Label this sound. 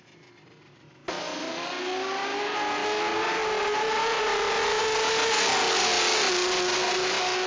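drag car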